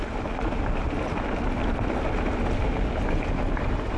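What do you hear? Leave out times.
Wind rushing over the microphone and steady tyre noise from an e-bike riding along a trail.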